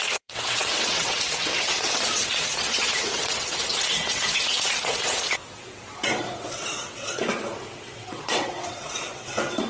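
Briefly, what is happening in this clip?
Hot oil sizzling loudly as clumps of skunkvine leaf batter deep-fry in a kadai, with two sudden breaks of an instant.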